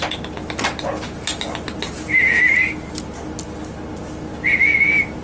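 Five-week-old puggle puppy giving two short, high-pitched, wavering whimpers about two seconds apart, after a couple of seconds of rustling and light clicks.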